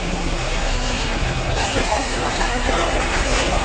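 Street ambience: steady traffic noise with a low hum, and faint snatches of people talking in the second half.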